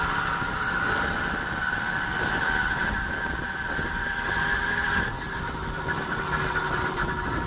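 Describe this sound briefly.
Small two-stroke D8 moped engine of a Riga-13 running under load while the moped is ridden.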